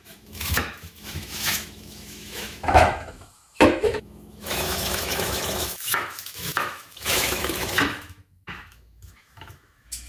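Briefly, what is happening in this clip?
Kitchen food-preparation sounds: bok choy being handled and rinsed, with scattered knocks and clatter of utensils.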